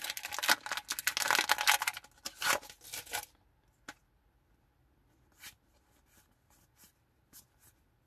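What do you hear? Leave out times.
Foil wrapper of a Pokémon Paldea Evolved booster pack crinkling and tearing in irregular bursts as it is ripped open by hand.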